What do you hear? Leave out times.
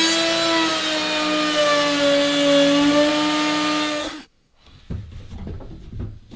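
Electric wood router running at high speed, cutting through the plywood roof to open a hatch hole.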